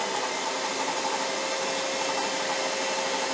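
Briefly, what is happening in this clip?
Electric stand mixer running steadily, its wire whisk beating a cream and condensed-milk mixture in a stainless steel bowl.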